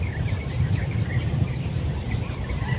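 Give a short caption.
Outdoor ambience.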